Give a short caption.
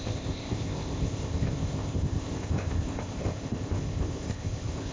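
Narrow-gauge steam train running.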